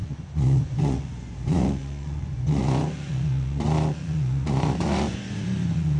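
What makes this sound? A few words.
car exhaust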